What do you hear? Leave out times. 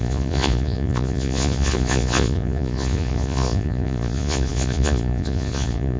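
Wire balloon whisk beating thick, wet chocolate cake batter by hand in a ceramic bowl.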